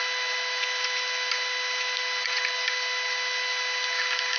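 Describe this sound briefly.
Hands kneading wet potting soil into a clay-like paste in a ceramic bowl: soft handling noise with a few sharp clicks.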